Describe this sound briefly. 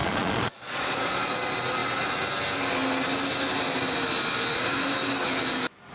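Shipyard workshop noise in several short shots, each ending in a sudden cut. In the longest, an angle grinder grinds steel on the hull's deck, with a hiss and a whine that drops and wavers in pitch as it is pressed into the metal.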